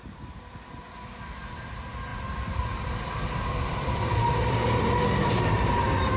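Diesel-hauled coal train with two locomotives approaching and passing close by. The low engine rumble and a steady high whine build up and are loudest about four and a half seconds in as the locomotives go past, then ease as the hopper wagons begin rolling by.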